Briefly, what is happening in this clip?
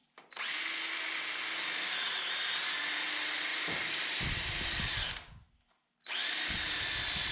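Cordless drill boring into rough-cut lumber through a drilling jig, in two runs.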